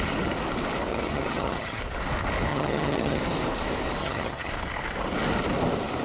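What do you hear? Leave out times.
Blizzard skis scraping and carving through packed, chopped-up piste snow, the scrape swelling and falling away with each turn, under loud wind rush on the microphone.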